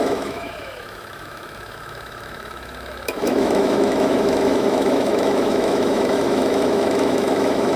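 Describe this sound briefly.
Twin-tub washing machine wash motor humming as it drives the pulsator through a rubber belt.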